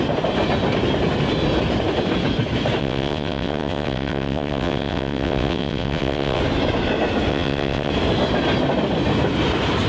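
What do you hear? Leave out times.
Freight train cars rolling past at speed: a steady, loud rumble of steel wheels on the rails.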